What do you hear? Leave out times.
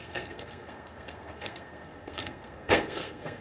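Enduro mountain bike hopping along brick ledges: light tyre scuffs and clicks.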